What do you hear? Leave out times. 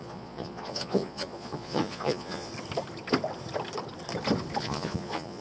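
Water lapping and slapping against the hull of a small fishing boat, with many light irregular knocks.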